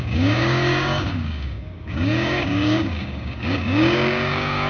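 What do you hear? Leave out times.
A lifted mud truck's engine revving hard over and over as it drives through a mud pit.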